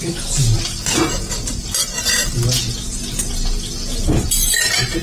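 Metal utensils clattering against an electric contact grill and plates as burger patties are lifted off, with sizzling from the grill. Sharp clinks come about one and a half seconds in and again near the end.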